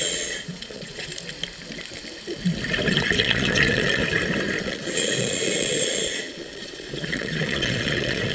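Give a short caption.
Scuba diver breathing through a regulator underwater.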